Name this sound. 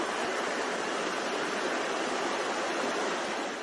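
river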